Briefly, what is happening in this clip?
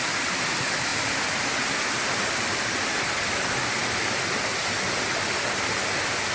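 Steady rush of stream water pouring and cascading over rocks and boulders.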